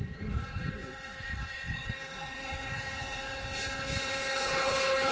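10 cc nitro glow engine of a Depron RC plane in flight: a high, steady whine whose pitch climbs during the first second and then holds, growing louder toward the end as the plane comes closer. A low rumble sits under it in the first two seconds.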